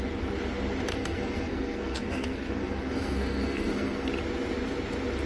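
Lock-picking tools working a Ruko cylinder lock: a few faint, scattered metallic clicks over a steady hum.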